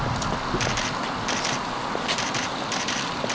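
Footsteps on stone paving: irregular taps and light scuffs, with brief rustling clicks among them.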